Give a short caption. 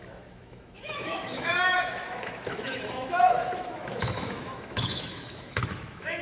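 Basketball game in a school gym.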